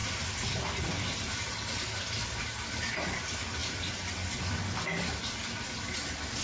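Crockery being handled: a few light knocks and clinks as a mug is taken from the dish rack and set down, the loudest about four and a half seconds in, over a steady faint hiss.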